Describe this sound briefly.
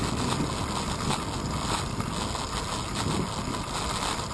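Wind buffeting the microphone of a handlebar-mounted GoPro on a moving bicycle, with low rumble from the ride over the pavement.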